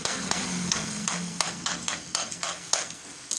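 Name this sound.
hammer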